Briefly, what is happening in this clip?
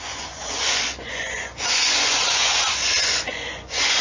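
Two people blowing their noses hard into paper tissues: several long blows with short pauses between them.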